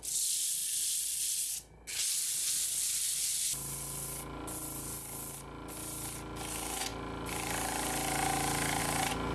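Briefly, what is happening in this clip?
Sandpaper held by hand against a wooden vase spinning on a woodturning lathe: a steady hiss of sanding, broken by a few brief gaps where the paper lifts off.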